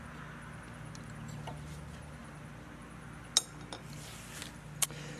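A few sharp metallic clinks as parts are handled on a riding-mower deck, the two loudest about three and a half and five seconds in, over a faint steady low hum.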